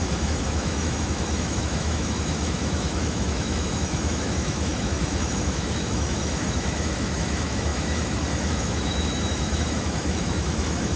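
Steady drone of running ship's engine-room machinery: a heavy low hum under an even roar, with a few faint steady whines above it.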